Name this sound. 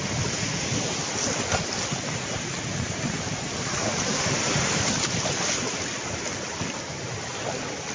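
ocean waves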